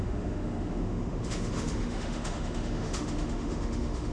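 Steady drone of an oil tanker's engine-room machinery, with a low steady hum running through it. From about one and a half seconds in until about three seconds, a run of light clicks and rattles sounds over it.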